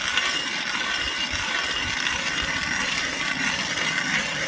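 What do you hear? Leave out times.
Hand-cranked ice auger boring into river ice: a steady scraping grind as the spiral steel blades are turned and cut down through the ice.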